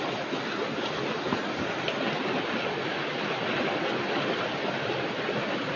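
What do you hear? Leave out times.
Fast-flowing river water rushing, a steady noise.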